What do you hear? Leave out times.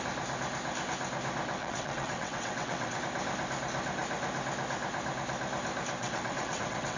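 Rice mill running steadily: a Yanmar TF 300 single-cylinder diesel engine driving a YMM 20 rice milling machine and its grain elevator, a loud, even engine drone with mechanical clatter from the mill.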